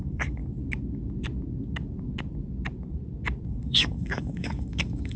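Pretend eating noises made by mouth: quick chomping clicks and smacks, two or three a second, with a louder one about three and a half seconds in, over a steady low rumble.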